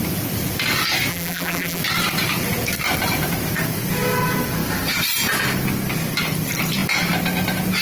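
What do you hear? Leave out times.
Metal spoon scraping and clinking against the side of a kadhai as crisp-fried noodles are lifted out of hot oil, several separate scrapes and clicks, with the oil sizzling lightly.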